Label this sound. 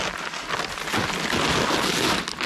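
tent fabric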